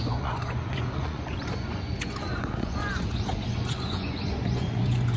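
Crows cawing faintly a few times, short arched calls over a steady outdoor background with a low hum and light clicks.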